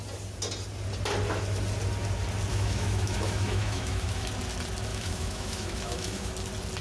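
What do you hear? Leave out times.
Egg noodles and shredded vegetables sizzling as they are stir-fried in a hot wok, turned with a steel ladle, with a few clanks of the ladle against the wok and a steady low hum underneath.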